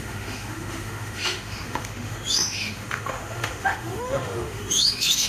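Lovebirds chirping in short, high calls, with one longer call that bends in pitch midway and a louder cluster of chirps about four and a half seconds in. A few light taps sound between them over a steady low hum.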